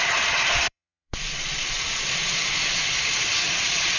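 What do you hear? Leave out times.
Chicken pakodi deep-frying in hot oil.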